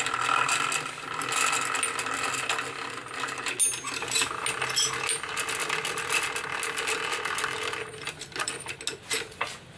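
Metal clicks and clinks from a lathe's three-jaw chuck and a steel tube being handled, over a steady hum that stops about eight seconds in.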